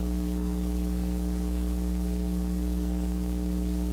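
Steady electrical mains hum with a faint hiss behind it.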